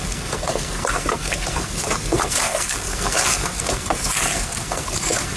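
Water slapping and splashing against the side of a small boat, with irregular short splashes from a big grunter held in the water alongside for release. A steady low rumble runs underneath.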